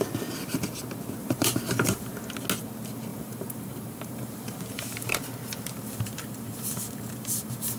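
Plastic case of a Garmin nüvi 1690 GPS being pried apart by hand along its seam: quiet scraping and handling, with a few sharp plastic clicks, three close together about one to two seconds in, as the snap-fit case resists opening.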